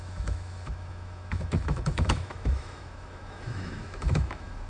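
Typing on a computer keyboard: a few scattered keystrokes, then a quick run of them about two seconds in and a couple more near the end.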